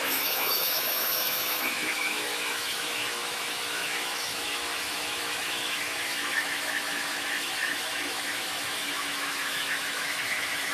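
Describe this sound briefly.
Table saw running with its blade spinning while cutting aluminum plate.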